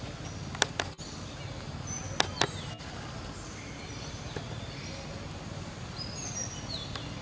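Outdoor ambience: a steady background hiss with a few sharp clicks about a half and two and a half seconds in, and faint, short, high chirps, some falling in pitch, later on.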